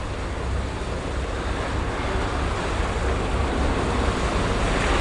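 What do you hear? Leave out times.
Wind buffeting the microphone over the wash of the sea.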